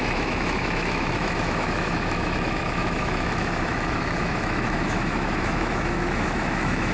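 Diesel engine of a JCB backhoe loader running steadily under load as it tows a lorry on a tow bar. A brief pitched call sounds at the very start.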